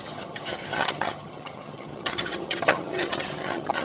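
Light scratching and rustling from a Staffordshire bull terrier pup's paws and claws against a wooden fence and the gravel beneath, with a few sharper clicks, the loudest about three seconds in.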